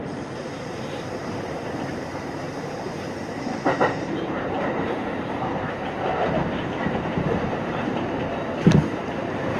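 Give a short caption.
Kintetsu electric train running at speed, heard from the driver's cab.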